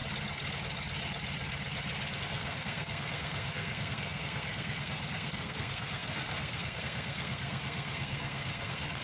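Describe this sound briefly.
Radial engine of a 1920s Travel Air biplane idling steadily just after a hand-propped start, with small shifts in speed.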